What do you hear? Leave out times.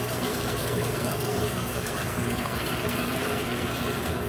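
Consul Facilite top-loading washing machine running through a wash, freshly overhauled: soapy water sloshing in the tub over a steady electrical hum.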